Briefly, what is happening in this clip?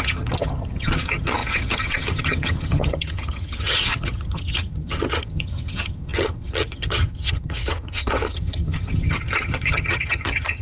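Close-miked chewing of a mouthful of burger with the lips closed: a dense, continuous run of small crackling clicks, broken by a few short pauses.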